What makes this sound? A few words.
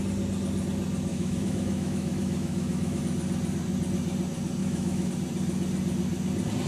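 V8 engine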